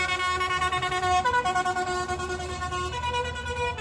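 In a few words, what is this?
tractor parade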